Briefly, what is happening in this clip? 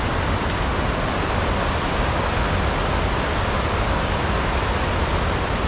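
Steady rush of heavy rain and wind, with gusts buffeting the microphone.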